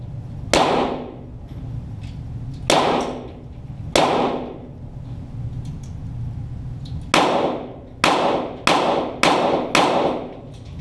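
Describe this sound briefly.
Ten .22 rimfire shots from Walther GSP target pistols, heard from near the targets, each trailing off in echo.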